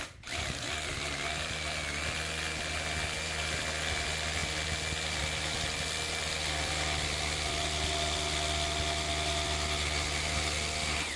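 Worx cordless mini rotary hammer hammer-drilling an 8 mm hole into concrete. It drops out briefly about half a second in, then runs steadily for about eleven seconds and stops near the end.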